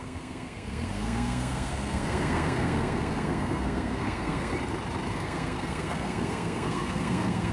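Diesel engine of a Hino garbage truck driving up and turning past close by: a steady low engine note that comes in about a second in and holds.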